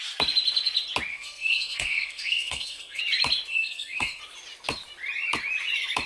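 A curved sickle blade chopping into a standing tree trunk: nine even blows, about one every three-quarters of a second. Birds chirp throughout.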